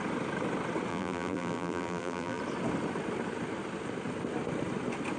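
Pickup truck's engine running low as it drives slowly over rough, dry ground, with a steady rumble and scattered small knocks.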